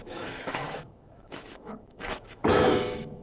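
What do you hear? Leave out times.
Clanks and knocks of a sheet-metal turbine housing, made from two stockpot lids, and its wooden frame being handled and set in place.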